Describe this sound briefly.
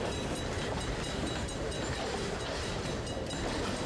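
Freight train cars rolling past: a steady noise of steel wheels running on the rails as boxcars and lumber-loaded centerbeam flatcars go by.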